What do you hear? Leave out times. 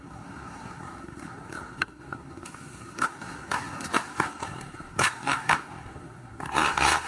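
Motorcycle engines running and revving, growing louder.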